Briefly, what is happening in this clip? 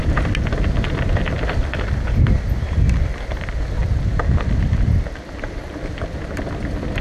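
Mountain bike descending a wet dirt trail: wind buffets the camera microphone and the tyres rumble over the ground, with frequent sharp clicks and rattles as the bike jolts over the rough surface.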